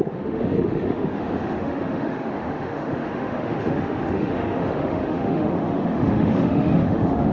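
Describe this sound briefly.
Bolliger & Mabillard stand-up roller coaster train running through its steel track layout: a continuous rumbling roar of wheels on steel rails with a rattling texture.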